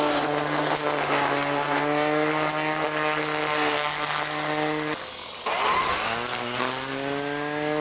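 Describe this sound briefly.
Black & Decker 8209-04 corded electric string trimmer with a 4.3 amp motor running with a steady whine.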